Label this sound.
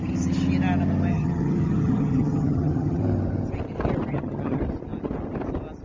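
car engine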